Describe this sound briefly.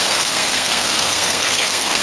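Heavy rain pouring steadily onto shrubs, grass and paving, with water streaming off the roof edge.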